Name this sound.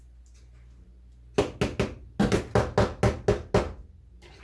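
jar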